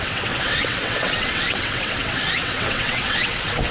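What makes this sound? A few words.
animal call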